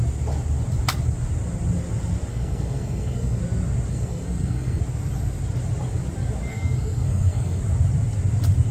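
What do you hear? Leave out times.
Steady low rumble of wind buffeting the microphone outdoors.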